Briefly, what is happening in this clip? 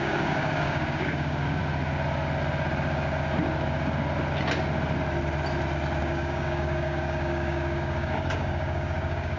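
Caterpillar E70 hydraulic excavator's diesel engine running steadily under load as it digs and loads soil into a dump truck, with a few sharp knocks as the bucket works.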